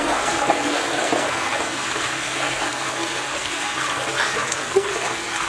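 Toilet flushing: a steady rush of water into the bowl, starting abruptly at the very beginning.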